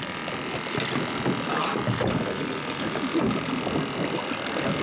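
Boat rocking on open water: waves slapping the hull and wind on the microphone, with a few scattered knocks.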